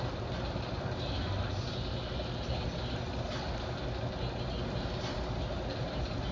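Steady low rumble of room or machinery noise, with a few faint light knocks.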